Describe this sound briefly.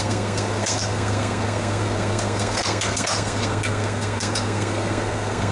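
Scattered light clicks of a metal transfer tool and needles on a Singer 155 flatbed knitting machine as stitches are moved from needle to needle, coming in small clusters, over a faint steady hum.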